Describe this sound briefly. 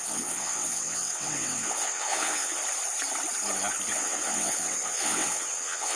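Legs wading and splashing through a shallow, muddy swamp stream in a run of irregular sloshes.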